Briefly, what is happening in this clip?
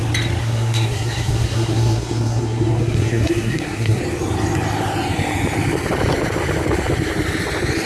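Motor vehicles passing on a nearby road.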